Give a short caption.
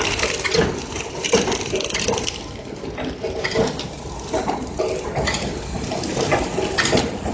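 Automatic flow wrapping machine for snack bars running, with frequent clicks and knocks over a steady mechanical noise.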